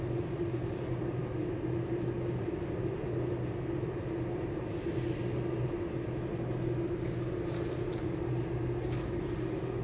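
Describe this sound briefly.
Motor-driven three-roller aluminium profile bending machine running steadily with a constant hum while it rolls a flat profile into a curve.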